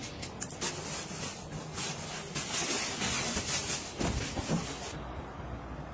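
Handling of a pillow and its fabric cover on a bed: rustling with scattered light clicks, and two thumps half a second apart about four seconds in. It is quieter after that.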